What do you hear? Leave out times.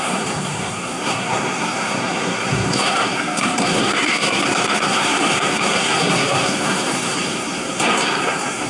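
Long-reach demolition excavator working on a concrete building, its diesel engine running under irregular load surges.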